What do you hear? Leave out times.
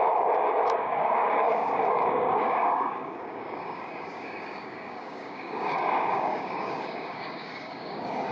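Jet noise from a twin-engine canard-delta fighter flying a display, changing in loudness as it turns.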